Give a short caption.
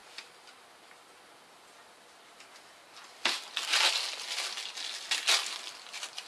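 Small plastic bag crinkling and crackling, with sharp clicks, as a white charging cable is taken out of it.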